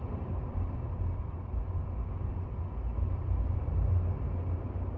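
Stoosbahn funicular car travelling on its track through a tunnel, heard from inside the car: a steady low rumble with a faint steady whine above it.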